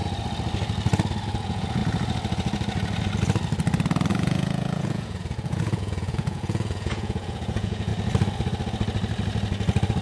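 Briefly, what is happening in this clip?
Vintage trials motorcycle engine running at low revs under load on a steep climb.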